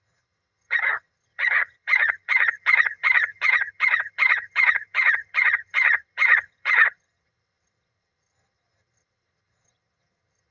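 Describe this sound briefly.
Grey francolin hen calling.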